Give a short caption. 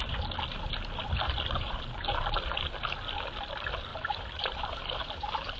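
Water trickling and dripping, with a dense patter of small drips and splashes.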